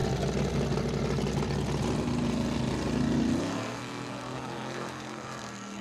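Lifted full-size pickup truck's engine revving up under hard acceleration, its pitch climbing. About three and a half seconds in it drops to a quieter, steadier engine drone.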